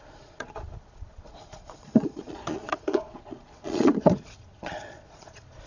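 Irregular knocks, clicks and rubbing of things being handled in a small wooden box, busiest from about two to four seconds in.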